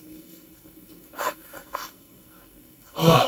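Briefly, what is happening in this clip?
A man's breath and mouth sounds while eating.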